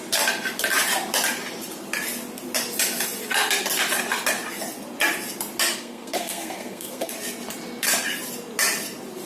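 A metal spoon scraping and knocking against a stainless-steel mixer-grinder jar, working thick ground gravy paste out into a kadai: a string of irregular metallic scrapes and clinks, one or two a second.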